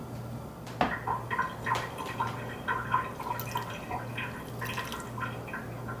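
Water poured from a small bowl into a stainless-steel frying pan, splashing onto sliced vegetables and into the liquid already there. It starts with a sharp splash about a second in, then runs on as a string of small splashes and drips.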